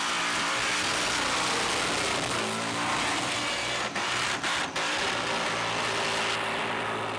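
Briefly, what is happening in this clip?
Supercharged burnout car engine held at high revs while the rear tyres spin and screech against the pavement, the revs rising and falling.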